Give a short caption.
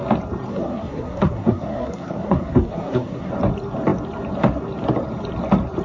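GE dishwasher running its cycle.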